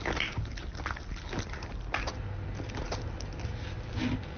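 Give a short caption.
A Samoyed chewing a strip of beef steak close to the microphone: irregular wet chomps and clicks of teeth.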